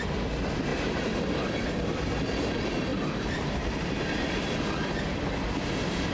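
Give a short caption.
Freight train of covered hopper cars rolling past close by: a steady rumble and clatter of the wheels on the rails, with scattered brief squeals.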